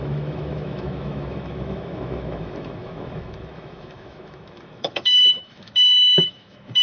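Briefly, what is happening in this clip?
Icon I60L electric golf cart rolling along, its running noise fading as it slows.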